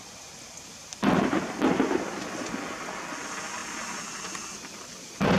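Aerial firework shells bursting: two booms about half a second apart, a little over half a second in, then another loud boom near the end. Each fades off in a rumble.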